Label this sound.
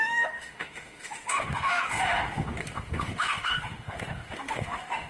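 chicken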